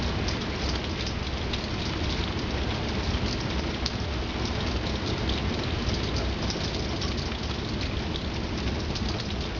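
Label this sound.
rain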